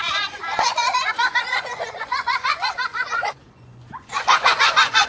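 Several young children laughing and squealing in high voices, in quick overlapping peals, with a brief lull about two-thirds of the way through.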